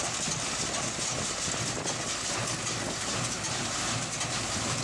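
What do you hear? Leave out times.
Ursus C-360 tractor's four-cylinder diesel engine running steadily under load, driving a Sipma Z224 square baler whose plunger and pick-up clatter rhythmically as it bales straw.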